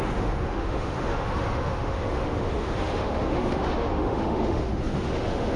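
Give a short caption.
Wind rushing over a GoPro's microphone on a moving bicycle, mixed with street traffic.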